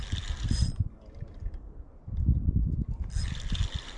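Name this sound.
fishing reel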